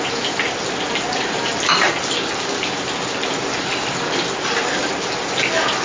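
Steel ladle stirring thin chicken curry in a pressure cooker pot: liquid sloshing, with a few clinks of the ladle against the pot, the loudest about one and a half seconds in.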